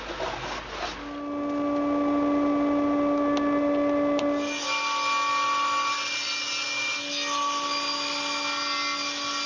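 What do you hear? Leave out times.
Table saw running with a steady whine while crosscutting glued-up hardwood strips on a sled. The rasp of the blade through the wood comes and goes over several cuts.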